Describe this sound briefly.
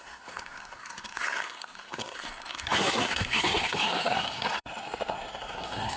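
Footsteps and handling noise on gravel.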